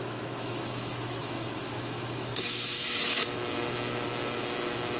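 TIG welding torch on a big-block Chevy roller camshaft: a steady hum, then a loud hiss lasting just under a second about two and a half seconds in as the arc is struck, then the arc's steady buzz. Weld is being laid on a lobe whose edge the lifter rolled over, to be reground afterwards.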